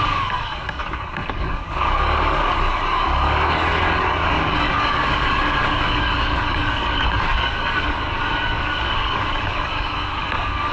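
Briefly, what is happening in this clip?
Motorcycle engine running while riding, over wind and road noise.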